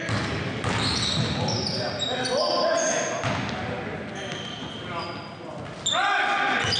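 Basketball game on a hardwood gym floor: the ball bouncing, sneakers squeaking in short high chirps, and players' voices, all echoing in a large gym hall. There is a burst of shouting near the end.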